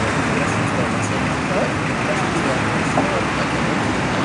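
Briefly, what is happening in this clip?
Steady hubbub of indistinct voices over a constant outdoor street noise like passing traffic, with no single voice standing out.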